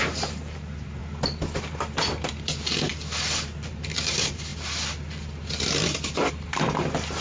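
Cardboard being cut and handled: short scrapes and clicks, busiest about five and a half to six and a half seconds in, over a steady low hum.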